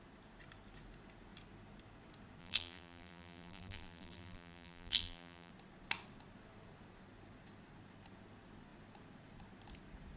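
Sharp plastic clicks and snaps as the battery cover of a Dell WM118 wireless mouse is pressed back into place, with three loud snaps about two and a half, four and a half and five and a half seconds in. Lighter, scattered clicks follow toward the end as the mouse is handled.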